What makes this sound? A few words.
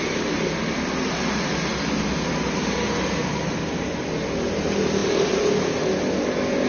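vehicle engine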